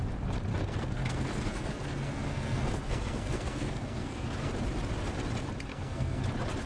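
Isuzu Trooper heard from inside the cab, driving over a rough dirt track: the engine running steadily with its note shifting a little, over continuous road noise and scattered knocks and rattles from the bumps.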